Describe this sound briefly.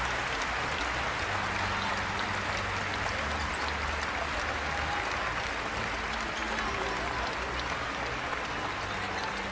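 Arena crowd applauding steadily as an injured player is wheeled off the court on a stretcher.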